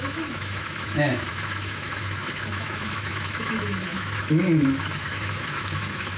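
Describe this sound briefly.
Hot oil sizzling steadily in a wok as coated red tilapia deep-fries.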